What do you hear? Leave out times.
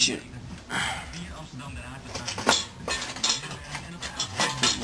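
Irregular light metallic clinks and knocks from moped parts and tools being handled and set down.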